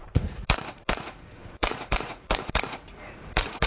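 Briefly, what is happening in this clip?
Semi-automatic pistol firing rapidly, about twenty sharp shots, many in quick pairs, as the shooter engages targets. Two stretches of low rumble lie between the strings of shots.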